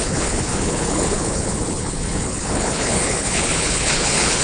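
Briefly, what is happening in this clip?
Heavy rain and strong wind of a severe thunderstorm beating on a car, heard from inside as a loud, steady rush of noise with a deep rumble.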